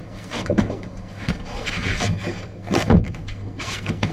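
Irregular knocks and clatter of someone working at a stalled motorboat's engine compartment and hatch, over a low steady hum. The loudest knock comes about three seconds in.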